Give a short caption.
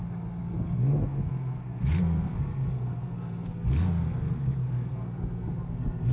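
Six-cylinder engine of a modified Jeep CJ5 off-roader idling and being blipped again and again.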